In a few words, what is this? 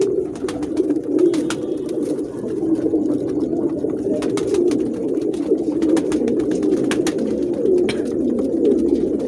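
pigeon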